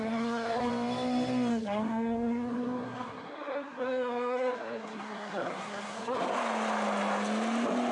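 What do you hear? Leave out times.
Rally car engine revving hard, its pitch repeatedly climbing and dropping with gear changes and lifts off the throttle, through several cut-together clips.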